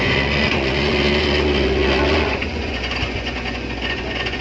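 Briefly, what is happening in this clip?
Suzuki Jimny engine running steadily under load, driving a power-take-off winch as a huge tree stump drags over a concrete path, with a rough scraping noise above the engine.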